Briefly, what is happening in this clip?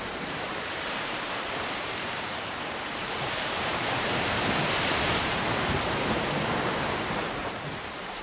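Small waves washing against a rock seawall, with wind buffeting the microphone.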